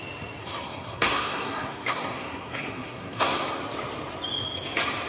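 Badminton rally: a string of sharp racket hits on the shuttlecock, each echoing in a large hall. A shoe squeaks briefly on the court floor a little before the last hits.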